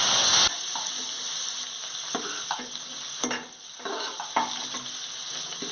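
A metal ladle scraping and knocking against an aluminium pressure cooker and dish as freshly cooked rice is scooped out, with a stroke about every half second to second. It opens with a steady rushing noise that cuts off abruptly under a second in.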